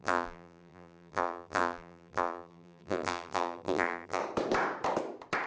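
Hand clapping: single slow claps about a second apart, speeding up into quicker, denser clapping from about halfway, each clap trailing a short echo.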